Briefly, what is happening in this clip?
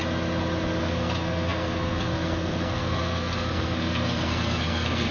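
Engine of a horse-drawn silage processor running steadily as the machine chops corn and blows silage into the wagon.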